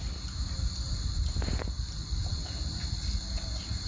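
Steady high-pitched chorus of crickets, with a low rumble underneath and a few faint clicks.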